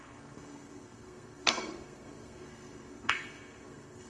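Snooker shot: a sharp click as the cue strikes the cue ball about one and a half seconds in, then a second, quieter click about a second and a half later as the balls collide, over a quiet arena hum.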